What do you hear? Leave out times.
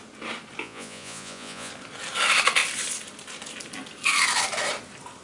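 A thin sheet of ice being bitten and chewed.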